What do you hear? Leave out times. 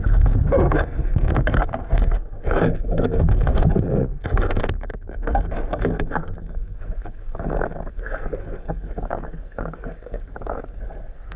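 Muffled water sound picked up by a camera underwater.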